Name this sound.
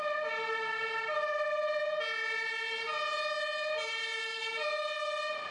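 siren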